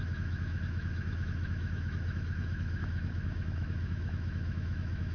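Toyota LandCruiser V8 engine running steadily with an even low drone, cutting off shortly before the end.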